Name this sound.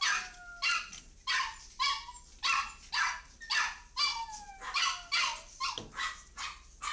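dog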